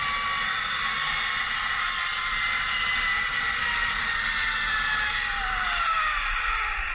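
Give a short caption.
Zipline trolley pulleys running fast along a steel cable, with wind rushing over the microphone. A loud whine rises in pitch as the rider picks up speed and falls again as the trolley slows.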